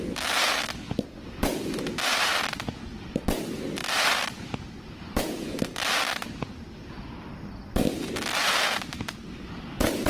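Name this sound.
firework cake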